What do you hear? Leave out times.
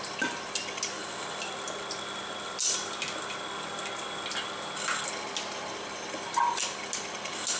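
Metal tongs and a slotted spatula clicking against a stainless steel stock pot as boiled vegetables are lifted out of the broth, with drips of liquid. The clicks are sharp and scattered, a dozen or so.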